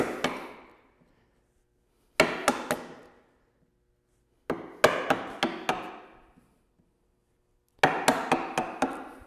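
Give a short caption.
Wooden mallet striking a chisel in six runs of rapid blows.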